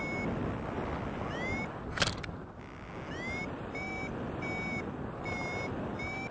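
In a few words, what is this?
variometer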